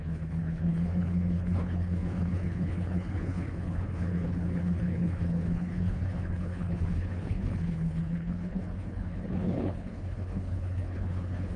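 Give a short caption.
Steady hiss of wind-driven rain over flooded water.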